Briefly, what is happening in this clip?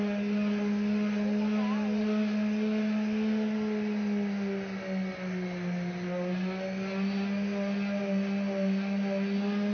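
Corded electric sander with a round pad running steadily while it sands filler on a car's body panel.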